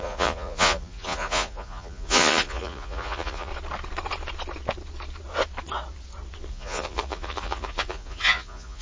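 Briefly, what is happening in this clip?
A person eating tonkotsu ramen with chashu and egg: chewing and small utensil clicks.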